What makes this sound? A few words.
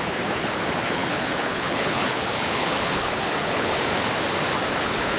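creek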